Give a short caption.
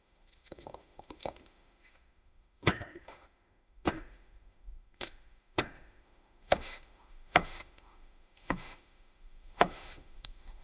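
Knife chopping food on a cutting board.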